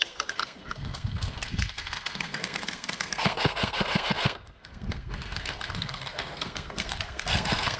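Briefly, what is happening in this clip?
Airsoft guns firing in rapid full-auto bursts: a fast rattle of shots that starts and stops repeatedly, with several louder bursts among quieter ones.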